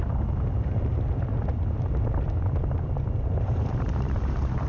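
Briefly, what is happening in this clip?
Heavy wind rumble on the microphone over the electric motor of a Carbon-Z Cessna 150 model airplane in flight.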